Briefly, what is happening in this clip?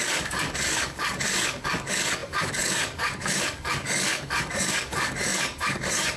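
Hook tool cutting a wooden bowl turning on a foot-powered pole lathe.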